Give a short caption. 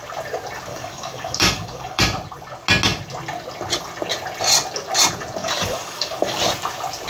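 Metal spoon stirring thick, sticky biko (glutinous rice cooking in coconut milk and sugar) in a metal wok: wet squelching and smacking of the mixture, with irregular clinks and scrapes of the spoon against the pan and several sharper knocks.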